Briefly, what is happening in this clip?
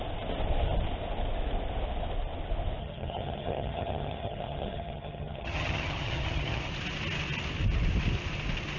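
Typhoon wind buffeting the microphone: a continuous rumbling noise with rain hiss.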